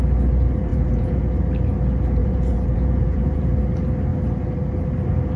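Steady low rumble with a steady hum, and a few faint soft clicks.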